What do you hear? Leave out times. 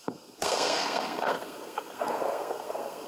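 Firecrackers going off: a sparking fuse hisses.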